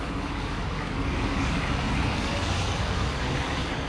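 Steady low drone of idling diesel truck engines, with a hiss of outdoor background over it.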